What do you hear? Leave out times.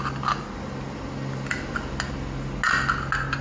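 Hand-held lever can opener biting into and cutting around the lid of a tin can: irregular metallic clicks and scrapes.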